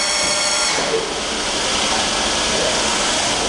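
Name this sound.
milling machine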